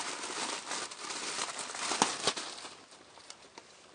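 A clear plastic poly bag crinkling and rustling, with a few sharp crackles, as a folded T-shirt is handled and pulled out of it. The crinkling dies down about three seconds in.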